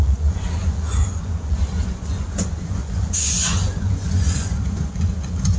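Wind buffeting the phone's microphone, a steady low rumble, with a brief hiss about three seconds in as a man drops from standing into a burpee push-up.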